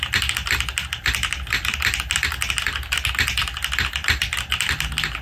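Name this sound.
mechanical keyboard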